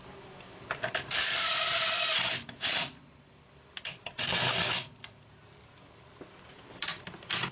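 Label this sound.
impact driver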